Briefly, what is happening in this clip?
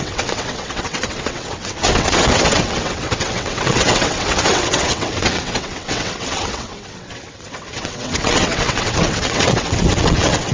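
Doves in a wire aviary flapping and fluttering their wings in several noisy bursts.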